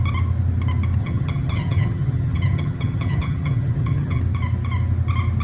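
Squeaker in a plush hedgehog dog toy being squeezed rapidly by a dog's chewing: quick high squeaks, about five a second, in runs with short pauses, over a steady low hum.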